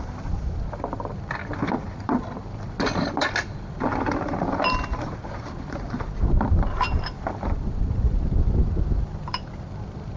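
Cardboard packaging handled and pulled open while the parts of a boxed hydraulic car jack are taken out: a string of knocks and rustles, with a couple of short metallic clinks that ring briefly about four and a half and six and a half seconds in.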